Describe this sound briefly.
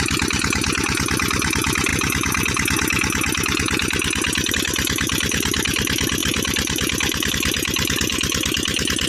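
Old 16 HP diesel engine running steadily with an even, rapid exhaust beat while it drives a tube-well water pump by a flat belt.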